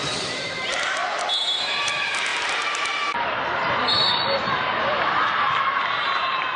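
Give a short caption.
Live indoor volleyball match sound in a gym: sharp knocks of the ball being played, with players calling out and spectators' voices in the echoing hall.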